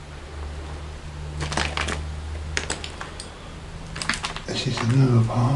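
Footsteps crunching and clicking on debris and broken glass strewn over the floor, in three short clusters of sharp clicks. Near the end a brief low voice sound, a mutter or hum, is the loudest thing.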